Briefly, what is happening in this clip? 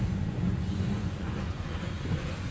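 Loaded coal train's hopper cars rolling past, a steady low rumble heard from inside a car.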